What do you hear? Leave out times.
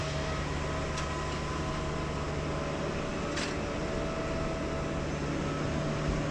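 Case IH 150 tractor running steadily while pulling a maize seed drill: a low engine hum with a steady high whine over it.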